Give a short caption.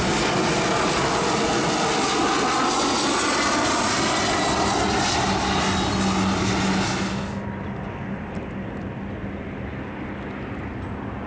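Boeing 737 Classic jet on final approach, its turbofans growing louder as it passes low overhead, the roar sweeping with a phasing whoosh.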